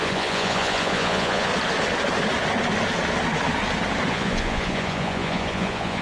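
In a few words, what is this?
rushing noise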